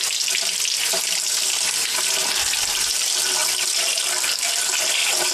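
Kitchen faucet running steadily into a sink, the stream splashing as hands rinse out the basin.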